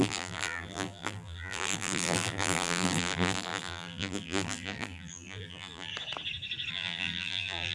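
Crackling and rustling clicks for the first five seconds, loudest about three seconds in. From about six seconds in, a bird trills steadily with a rapid high-pitched pulse.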